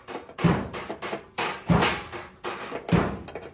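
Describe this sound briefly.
Hand hammer striking car body sheet metal, panel beating dented bodywork.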